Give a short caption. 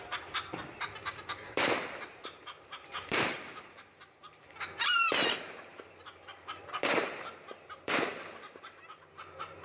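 Aerial fireworks bursting overhead.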